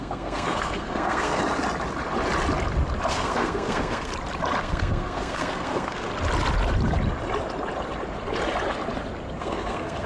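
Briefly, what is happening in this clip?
Wind buffeting the microphone over shallow river water.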